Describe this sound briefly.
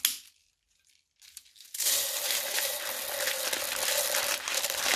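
Plastic piping bags filled with beads and foam balls crinkling as hands squeeze and empty them. A few light rustles come first.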